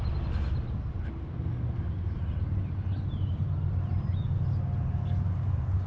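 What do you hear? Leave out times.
Outdoor ambience: a steady low rumble, with a few faint bird chirps above it.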